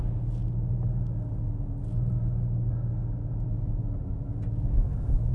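Porsche 911 (996) flat-six engine running at low revs through a new Evox stainless-steel exhaust, heard from inside the cabin as the car moves off slowly. A steady low drone that rises slightly near the end.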